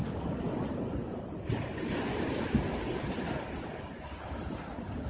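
Small sea waves breaking and washing up a sandy beach, over a low, gusty rumble of surf and wind on the microphone. About one and a half seconds in, the hiss of a wave's foam swells, then eases off near the end.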